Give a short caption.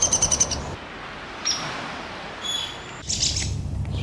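Wild birds chirping and calling in short, high notes.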